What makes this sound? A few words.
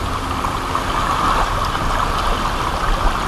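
water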